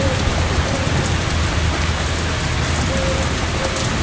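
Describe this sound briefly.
Steady heavy rain falling.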